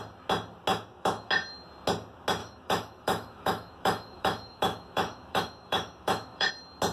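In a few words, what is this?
hammer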